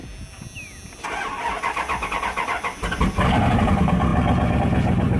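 A second-generation Dodge Ram's 5.9-litre V8 cranked by the starter for about two seconds, then catching about three seconds in and running steadily: a start after the truck has sat for six months.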